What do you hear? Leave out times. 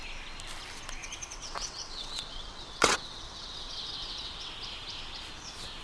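A steel spade driven into soil a few times, as separate sharp hits.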